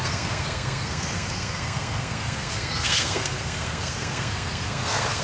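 Outdoor ambience: a steady low rumble with faint short rising chirps about once a second, and a few soft clicks or rustles around two and a half seconds in.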